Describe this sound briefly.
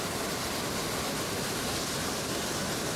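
Ocean surf breaking and washing up over a flat sandy beach: a steady rushing that swells and eases slowly as the waves come in.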